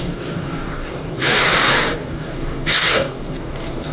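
A person breathing out hard twice: a longer breath about one and a half seconds in, and a shorter, louder one around three seconds. It is a reaction to the heat of a spicy seafood sauce. A faint click comes at the very start.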